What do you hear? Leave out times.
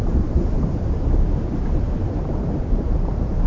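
Ocean surf meeting a lava flow, heard as a deep, steady, rumbling roar with no distinct hits.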